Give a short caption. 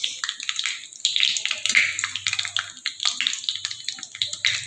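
Tempering of garlic, cumin and whole spices frying in hot oil in a kadhai: irregular crackling and spitting.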